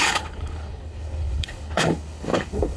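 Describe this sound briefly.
Sharp, separate clicks and clinks of a small metal tool working against a lawnmower carburetor in an aluminium parts pan as the old rubber primer bulb is pried out.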